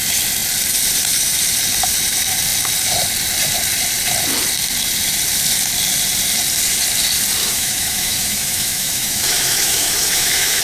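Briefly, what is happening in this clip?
Bacon frying in a pan.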